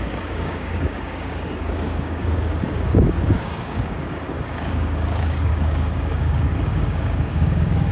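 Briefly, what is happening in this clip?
Motorbike engine running as it rides along a street, with a continuous low rumble.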